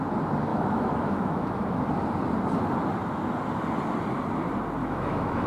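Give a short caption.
Steady outdoor background noise like distant road traffic.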